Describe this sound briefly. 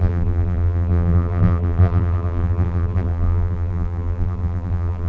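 Freight train cars rolling past: a steady low rumble of wheels on rail.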